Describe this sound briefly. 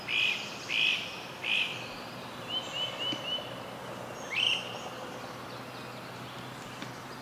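Birds singing and calling.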